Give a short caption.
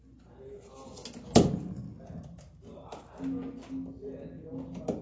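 Electrician's hand tool clicking and snipping on electrical wires at a metal junction box, with short rustles of the wires between the clicks.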